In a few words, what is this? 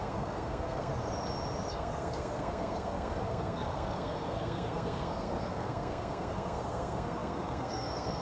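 barred owl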